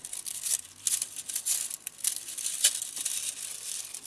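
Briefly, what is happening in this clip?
Thin bamboo strips rustling, scraping and clicking against each other as they are threaded by hand over and under the other strips of a woven conical basket, in irregular crackly bursts.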